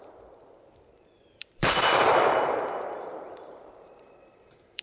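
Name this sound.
pistol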